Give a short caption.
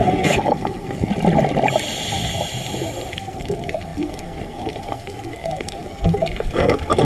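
Scuba regulator breathing heard underwater.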